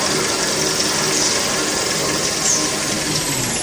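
Toilet paper and kitchen towel rewinding line running: a steady mechanical noise of motors and rollers turning. Near the end a faint high whistle begins and falls in pitch.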